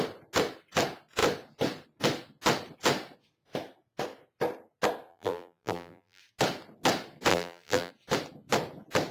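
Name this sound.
mallet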